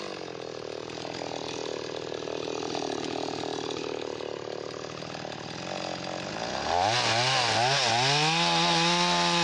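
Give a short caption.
Two-stroke gas chainsaw bucking an oak log into blocks.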